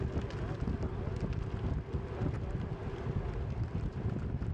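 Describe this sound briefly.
Steady wind rush on the microphone of a camera on a road bike riding at about 25–33 km/h, with tyre and road noise under it and a faint steady hum.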